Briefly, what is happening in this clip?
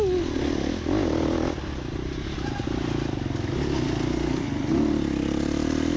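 Dirt bike engine heard from on board the bike, revving up and down again and again as the throttle is opened and closed.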